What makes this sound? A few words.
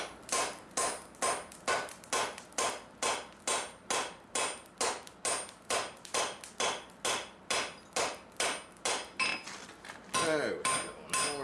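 hammer on anvil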